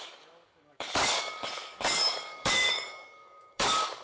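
A rapid string of handgun shots at steel targets, starting about a second in, with steel plates ringing out as they are hit.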